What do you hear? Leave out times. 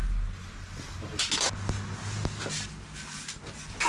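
Irregular metallic clanks and knocks from handling metal blower equipment.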